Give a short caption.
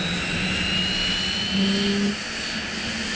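Jet Provost's Armstrong Siddeley Viper turbojet starting up.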